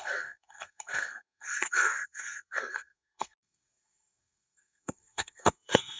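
Short, rasping, breathy sounds repeated roughly every half second, then a pause, then quick running footsteps crunching on dry leaves and grass near the end.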